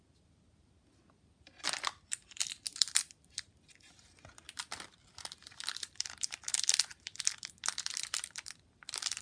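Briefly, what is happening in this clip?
Plastic candy wrappers crinkling and tearing as they are handled and opened.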